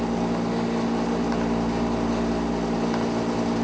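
Steady low electrical hum with faint hiss: the background noise of the recording setup between spoken instructions.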